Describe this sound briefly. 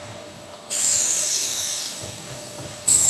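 Plastic pipe belling machine at work: a steady hum with several sudden bursts of hissing, some carrying a falling whistle.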